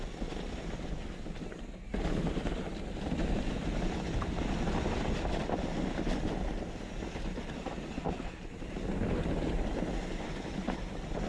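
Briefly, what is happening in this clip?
Mountain bike rolling fast down a dirt forest trail: knobby tyres on dirt and roots, the bike's frame and parts clattering over the bumps, and wind rumbling on the microphone.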